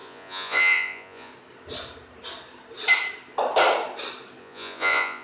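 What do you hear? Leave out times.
A pair of 12 kg competition kettlebells clanking and clinking against each other with a ringing metallic tone, over and over through two-arm long cycle reps.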